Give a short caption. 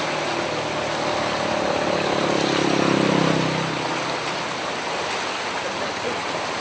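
Steady rush of floodwater pouring past a bridge. A vehicle passes close by.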